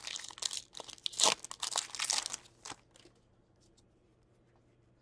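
Foil wrapper of a hockey card pack crinkling and tearing open while cards are handled, for about three seconds, then near silence.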